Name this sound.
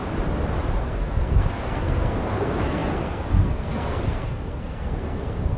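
sea waves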